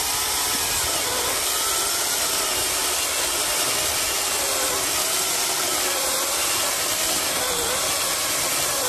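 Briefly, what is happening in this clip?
Parkside 40V cordless chainsaw cutting through a thick oak log, its motor and chain running steadily, with the whine dipping and recovering in pitch as it works through the wood.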